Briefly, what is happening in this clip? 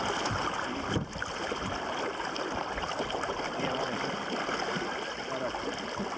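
Water sloshing around and inside a partly submerged car in a river, a steady rush of water noise.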